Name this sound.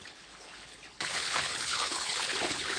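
water tap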